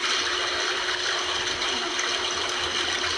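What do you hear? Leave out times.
Small waves washing and gurgling over shoreline rocks, a steady hiss of moving seawater.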